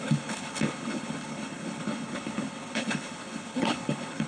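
Soft pats and taps of hands pressing and shaping a slab of play dough on a wooden tabletop, with one sharper knock late on.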